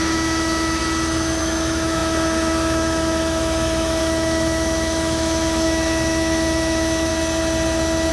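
DeWalt 618 router on a CNC machine running steadily while it carves grooves in MDF: a constant hum with a clear fixed pitch, over an even rush of noise.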